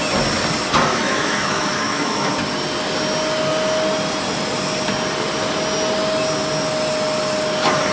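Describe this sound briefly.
Vacuum cleaner running steadily with a high motor whine as its floor head is pushed about over a floor and rug, with a few soft knocks along the way.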